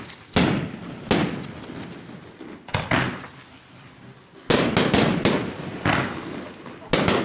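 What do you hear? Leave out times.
Fireworks display: a rapid series of sharp bangs from launches and bursting shells, each fading away.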